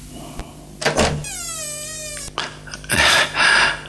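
A cat meowing once, one long call that falls slightly in pitch, after a short knock. Near the end a louder thump as the door is opened.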